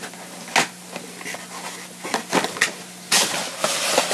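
Toy packaging being opened by hand: one sharp click about a second in, a few lighter clicks, then rustling near the end.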